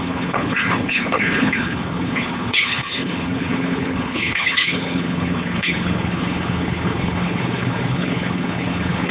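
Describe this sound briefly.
An engine running steadily at idle.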